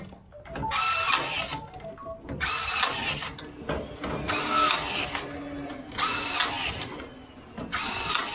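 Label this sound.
rebar tying tool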